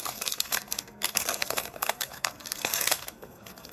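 Small clear plastic jewellery packet and its card crinkling and rustling as it is handled and opened by hand, a quick run of sharp crackles that eases off near the end.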